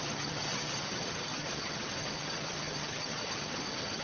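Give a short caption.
Waterfall's rushing water, a steady loud rush.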